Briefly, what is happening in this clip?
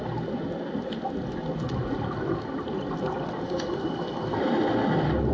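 Underwater sound picked up by a camera in its waterproof housing.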